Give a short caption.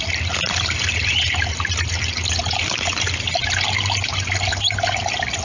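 Small stone waterfall of a bird pond trickling steadily over stacked flat rocks into a shallow pebble pool, with a few sharper drips and splashes now and then.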